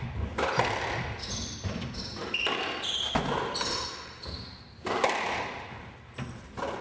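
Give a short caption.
Squash rally on a court: the hard rubber ball struck by racquets and smacking off the walls and floor in irregular sharp hits, each ringing in the court's echo.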